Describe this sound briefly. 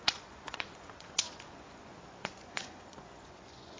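Small wood fire crackling, with sharp pops at irregular intervals, some of them loud.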